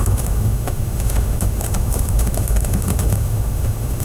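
Computer keyboard keys clicking in quick, irregular keystrokes as a word is typed.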